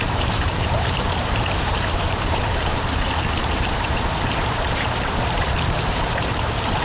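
Tiered garden fountain splashing steadily into its basin, with a low rumble underneath.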